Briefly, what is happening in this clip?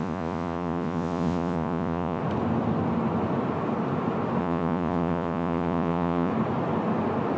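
Car driving through a road tunnel, heard from inside the cabin.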